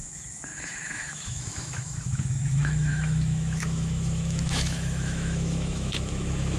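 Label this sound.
vehicle engine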